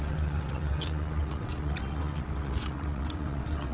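Close-up eating sounds: rice and meat curry squished and mixed by hand on a steel plate and eaten, with many irregular wet clicks, over a steady low rumble.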